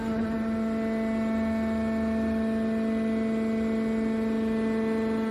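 Hydraulic power unit of a scrap aluminum baler running: its motor-driven pump gives a steady, even hum with a clear pitch.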